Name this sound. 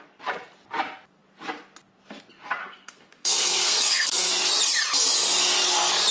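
power saw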